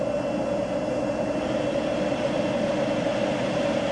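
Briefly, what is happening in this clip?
Electric drill motor running steadily at constant speed with an undercut tool in a concrete hole, its extended blades grinding a conical undercut at the bottom of the hole under steady downward pressure.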